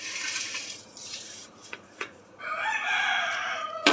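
A rooster crowing, one long call in the second half, after a brief rustle near the start as hands work the potting soil.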